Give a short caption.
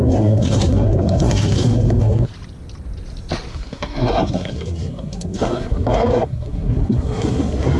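Bamboo-shafted oars being pulled in a wooden rowing boat, with irregular knocks and splashes over steady wind noise on the microphone.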